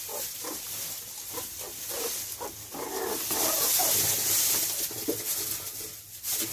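Meerkats making short, quickly repeated calls over a rustling hiss of straw; the sound cuts off shortly before the end.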